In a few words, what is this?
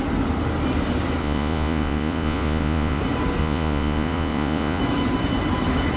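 train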